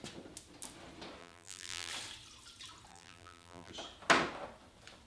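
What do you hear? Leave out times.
Fermented plum liquid being siphoned through a thin hose.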